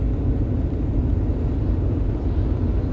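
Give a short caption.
Steady low road rumble inside a car's cabin while it drives at highway speed.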